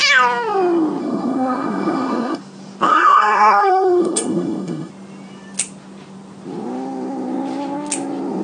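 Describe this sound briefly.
Siamese tabby cat yowling in protest while her nails are clipped: a dozen or so long, drawn-out calls that rise and fall in pitch, with short pauses between them. A few sharp clicks fall between the calls.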